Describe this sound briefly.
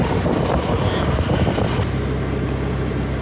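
Plastic sheeting crinkling as a bundle of kites is handled.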